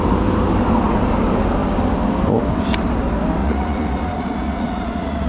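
Whine of a 5-inch FPV quadcopter's motors and Foxeer Donut toroidal propellers over a steady rush of air. Its pitch rises a little past halfway and then sinks slowly as GPS rescue takes over after the video signal is lost. A short sharp click about two and a half seconds in.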